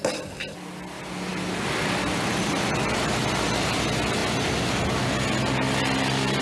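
A car driving up, its engine and tyre noise getting steadily louder as it approaches, with a low engine hum growing in the second half. A couple of short knocks come right at the start.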